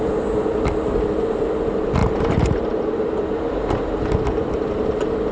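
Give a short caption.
Steady drone of a car driving, heard inside the cabin, with a constant low hum. Short sharp clicks and knocks come now and then.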